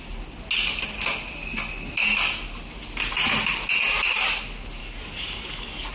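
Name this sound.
wrench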